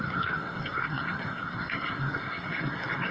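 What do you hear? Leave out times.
Vinegar brine with red onion pieces boiling in a glass pot: faint bubbling with many small irregular pops and crackles.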